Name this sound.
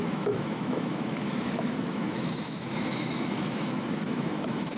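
sharpening stone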